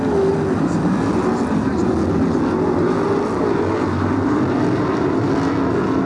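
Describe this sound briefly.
A pack of BriSCA F1 stock cars racing, their V8 engines running loudly together in a continuous din, the pitch wavering up and down as the cars accelerate and lift off.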